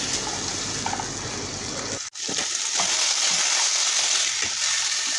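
Boneless chicken pieces sizzling in oil in a nonstick pan, stirred with a plastic slotted spatula that adds short scrapes and taps. The sizzle breaks off for a moment about two seconds in, then carries on.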